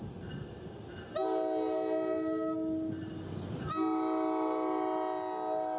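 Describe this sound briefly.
Commuter train locomotive's air horn sounding a multi-note chord in long blasts for a grade crossing.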